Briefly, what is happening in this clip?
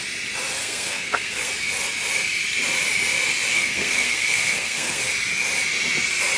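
Airbrush hissing steadily as it sprays paint.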